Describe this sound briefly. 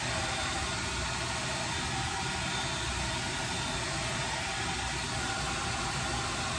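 Handheld hair dryer blowing hair dry: a steady rush of air with a faint motor whine, unchanging throughout.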